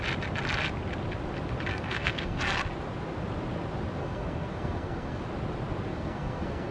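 Steady rushing of river water, with wind buffeting the microphone. From about half a second to two and a half seconds in, there is a short run of crisp crackling clicks.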